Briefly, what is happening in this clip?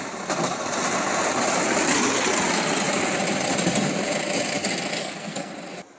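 Unpowered gravity-racing carts rolling fast downhill on asphalt past the camera, their wheels giving a rushing rumble that builds and fades with each pass. Four such passes, each cut off suddenly by the next.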